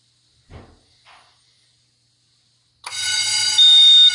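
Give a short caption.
A short knock.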